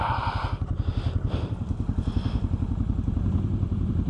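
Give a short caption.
Can-Am Outlander 700 ATV engine running at low trail speed with a steady chug.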